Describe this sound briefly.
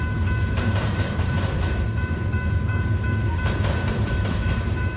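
Union Pacific freight cars (tank cars, gondolas and covered hoppers) rolling past over a railroad diamond crossing: a steady heavy rumble with irregular wheel clacks as the wheels pass over the crossing, and a steady high ringing tone running over it.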